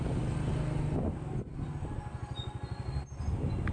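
Motorcycle engine of a tricycle, heard from the sidecar as it rides along. It runs with a steady hum for about the first second, then drops to a lower, pulsing chug as it slows.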